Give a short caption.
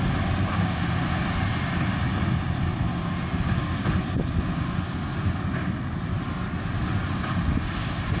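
Fendt 942 Vario tractor's six-cylinder diesel engine running steadily under load as it pulls a Massey Ferguson 2290 large square baler through straw windrows, the working baler adding scattered knocks.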